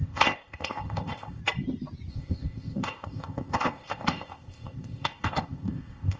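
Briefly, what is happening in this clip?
Irregular clicks, knocks and metallic clinks of a motorcycle's plastic chain cover being pressed back into place over the front sprocket and its bolt being started with a T-spanner.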